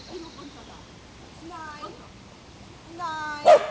Am Molenkopf, Köln, Deutschland - walking the dog
In the Cranach Wäldchen near the shore of the Rhein, people talking, dog plays in the water, barking, wind in the trees.